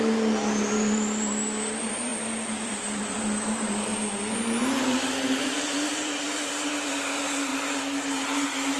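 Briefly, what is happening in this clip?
Super modified 4x4 diesel pulling truck at full throttle pulling the sled.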